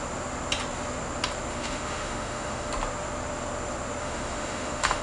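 Computer keys clicking one at a time, about seven scattered presses with the loudest near the end, over a faint steady high whine.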